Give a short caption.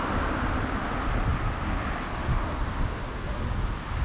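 Wind buffeting the microphone of a camera carried on a moving bicycle, a steady deep rumble.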